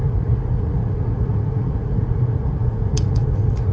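Lock pick working the pins of an Abus EC75 dimple padlock: a quiet low hum, then a quick run of four or five faint, sharp metallic clicks near the end as a pin sets.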